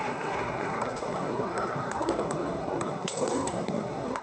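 Table tennis balls clicking sharply off bats and tables at irregular intervals, a few close together after about three seconds, over a steady background of voices.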